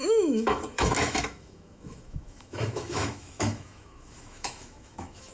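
Plastic air-fryer basket drawer being handled, with a loud clack about half a second in and several lighter knocks over the next few seconds. A brief rising-and-falling pitched sound comes just before the first clack.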